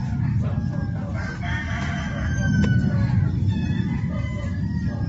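A rooster crowing faintly in the background, one drawn-out call falling in pitch about two seconds in, over a steady low rumble. A single sharp click comes near the end of the call.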